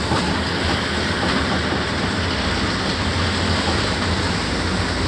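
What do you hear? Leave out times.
Cabin noise of an articulated city bus on the move.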